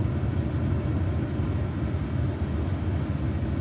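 Steady low rumble in a truck cab, with a faint even hiss above it and no distinct events.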